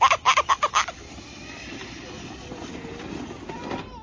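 Laughter in quick bursts for about the first second, then the steady rolling rumble of a child's electric ride-on Jaguar F-Type toy car, its small motors and plastic wheels running over rough asphalt.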